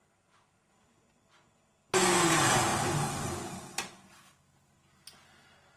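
Countertop blender motor blending a jar of fruit smoothie. The sound cuts in loud about two seconds in, then winds down with a falling pitch and fades over the next couple of seconds. A click sounds near the four-second mark.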